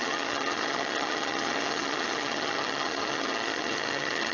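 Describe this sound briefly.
Film projector running: a steady mechanical whirr that does not change.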